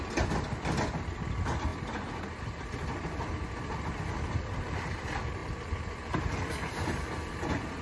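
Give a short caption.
McNeilus ZR automated side-loader garbage truck on a Battle LET2 chassis, working its route: the engine runs steadily under a thin steady whine, with sudden clanks and air hisses now and then.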